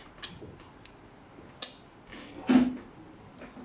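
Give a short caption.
Handling noises: several light clicks and taps as the polyimide flex cable and circuit board are moved by hand.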